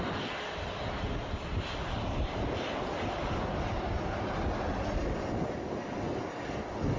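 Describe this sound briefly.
Jet airliner engines running as Airbus A320-family jets move along the runway, a steady rushing jet noise, with strong wind buffeting the microphone.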